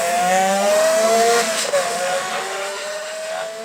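Rally car engine accelerating hard past, its pitch climbing, then a brief drop at a gear change just under two seconds in before it climbs again and fades as the car pulls away.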